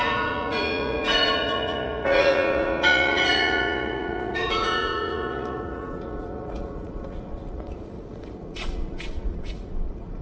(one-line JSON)
{"title": "Haarlem, 2009, Bells of Sint-Bavokerk, invisisci", "latitude": "52.38", "longitude": "4.64", "altitude": "8", "timezone": "GMT+1"}